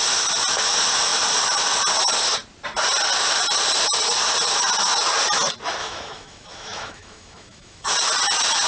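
Airbrush spraying thinned black paint in three steady hisses of about three seconds each. Each one starts and stops sharply as the trigger is pressed and released, with short quiet gaps between: light passes along panel lines.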